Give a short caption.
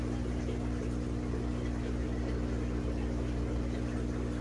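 Steady mechanical hum of running aquarium equipment.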